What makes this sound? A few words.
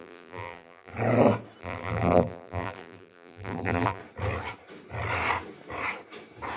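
dog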